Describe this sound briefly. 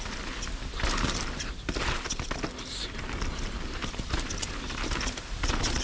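170 mm-travel enduro mountain bike descending rough, rocky singletrack: tyres rolling over dirt and rock with a constant clatter of knocks and rattles from the bike. Steady wind rumble on the bike-mounted camera runs underneath.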